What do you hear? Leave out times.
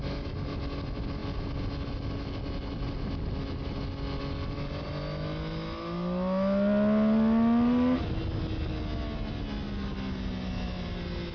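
Triumph motorcycle engine heard from the saddle, revving up through the gears: its pitch climbs, drops at each shift and climbs again.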